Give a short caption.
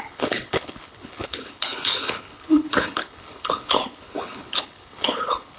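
A person's quiet mouth noises.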